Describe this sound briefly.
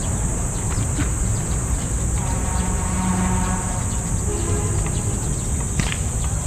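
A steady, high-pitched insect drone that never lets up, over a low outdoor rumble.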